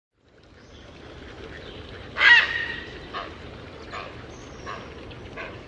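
A bird calling: one loud call about two seconds in, followed by four shorter, fainter calls spaced under a second apart, over a faint outdoor background.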